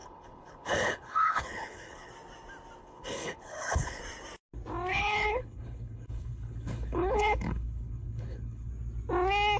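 Domestic cat meowing three times, about two seconds apart, each meow a drawn-out call that rises and then falls in pitch. Before the meows, a few short, harsh noises, the loudest about one and a half seconds in.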